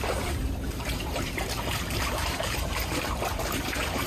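Water trickling and splashing into a shallow portable dog pool, a steady run of small irregular splashes.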